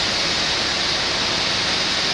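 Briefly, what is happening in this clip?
Passenger coaches of a departing train rolling past the platform, a steady rushing noise without distinct wheel clacks.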